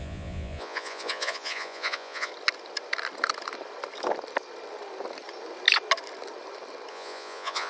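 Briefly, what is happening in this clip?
Hand work in a car engine bay: plastic knocks, clicks and scrapes as the air filter housing is fitted and closed over a new filter.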